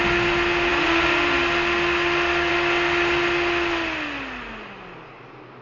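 Aircraft engine running with a steady high whine over a rushing noise; about three and a half seconds in, the whine glides down in pitch and the sound fades away.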